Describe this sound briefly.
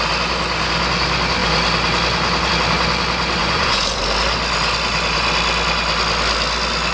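John Deere 4555 tractor's turbocharged six-cylinder diesel engine running steadily as the tractor drives and turns.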